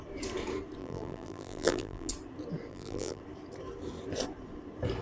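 Several people biting into and chewing juicy watermelon slices off the rind: scattered short, faint crisp bites and wet mouth sounds.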